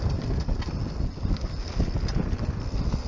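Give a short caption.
Wind buffeting the microphone of a mountain bike's on-board camera during a fast downhill run on a dirt trail, with the rumble and rattle of the bike over the rough ground and scattered clicks and knocks. A steady high-pitched buzz runs underneath.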